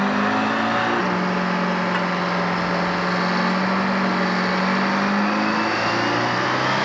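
An engine running steadily, then, from about a second in, the outboard motor of a small open skiff running as it motors past. Its pitch drops a little about two-thirds of the way through.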